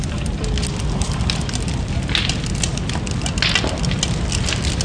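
Fire burning: a steady low rumble with dense, irregular crackles and pops.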